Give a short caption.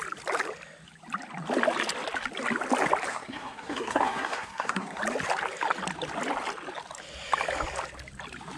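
Kayak paddle strokes.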